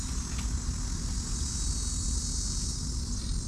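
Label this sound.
insects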